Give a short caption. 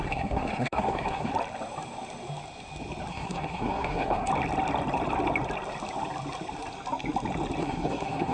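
A scuba diver breathing through a regulator underwater: the exhaled air rushes out as rumbling, gurgling bubbles.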